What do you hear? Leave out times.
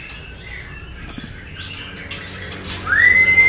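White-rumped shama singing.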